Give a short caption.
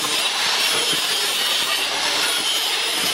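Electric angle grinder grinding the edge of a small steel plate. The high motor whine dips and rises in pitch as the disc is pressed into the metal.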